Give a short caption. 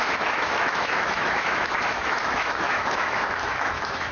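A large audience applauding, many hands clapping at once.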